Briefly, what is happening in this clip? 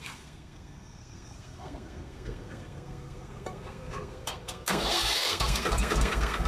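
Swaraj 724 FE tractor's diesel engine being started: a few sharp clicks.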